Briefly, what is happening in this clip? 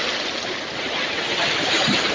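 Steady wash of small sea waves on the rocks.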